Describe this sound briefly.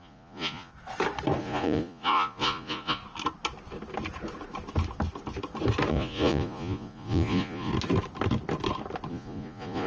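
Irregular small clicks and taps of a screwdriver and fingers working the screw terminals of a plastic LED controller box while wires are fitted, with a few louder knocks in between.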